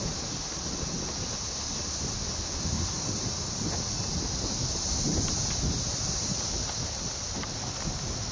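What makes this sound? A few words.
wind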